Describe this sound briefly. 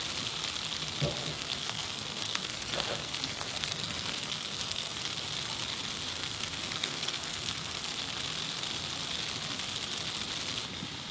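Steady hiss and patter of falling wet snow on the surfaces of a snowy yard, with a few sharp taps.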